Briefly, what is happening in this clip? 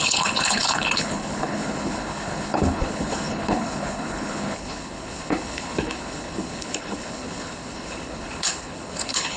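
A foil granola pouch crinkling as it is handled and opened. Chocolate granola and milk are poured into an enamel mug.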